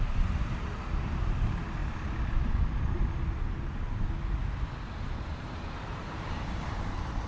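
Outdoor street ambience: a low, uneven rumble of road traffic.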